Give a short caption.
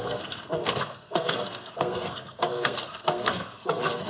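Colormaq LCA11 top-load washing machine agitating a wash load.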